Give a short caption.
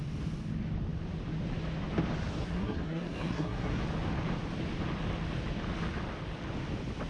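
Small boat under way.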